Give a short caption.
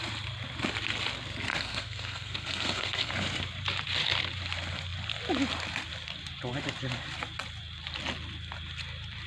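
Footsteps moving through dry leaf litter and undergrowth.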